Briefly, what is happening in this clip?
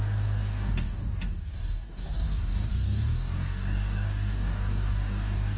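Ford Mustang II engine being started after a transmission swap.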